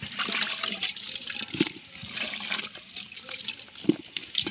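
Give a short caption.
Hands splashing and scooping in a small muddy hole of water crowded with small fish, in repeated irregular sloshes with sharp slaps among them.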